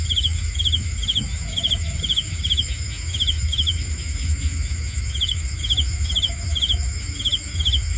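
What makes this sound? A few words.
cricket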